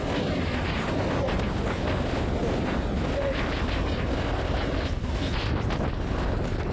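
Loud, steady wind buffeting on the microphone over the rush of a small Ferrari-styled powerboat running fast across the sea.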